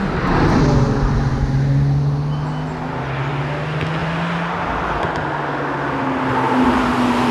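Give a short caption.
Lotus Exige Sport 350's supercharged 3.5-litre V6 driven hard. The engine pitch climbs again and again through the gears, dropping between climbs for shifts and braking.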